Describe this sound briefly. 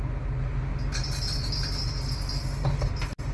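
A steady low mechanical hum runs throughout.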